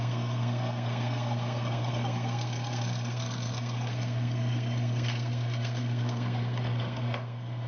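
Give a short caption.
Drill press running with a steady electric motor hum while its twist bit drills into a steel tube.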